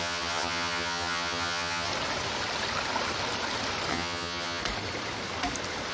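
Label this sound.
stream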